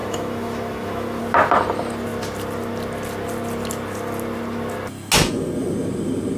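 Two quick knocks of a small ceramic bowl set down on a wooden board. About five seconds in comes a sharp click, then the steady rush of a portable gas stove burner lit under a frying pan.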